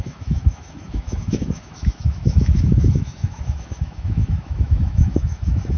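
Crayon colouring on drawing paper laid on a table: quick, irregular rubbing strokes of the crayon and hand against the paper.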